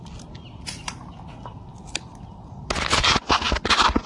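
Sharp snips of scissors cutting the fruit-laden branchlets off a queen palm's flower stalk: a few separate clicks, then a louder second of dense crackling about three seconds in that cuts off abruptly.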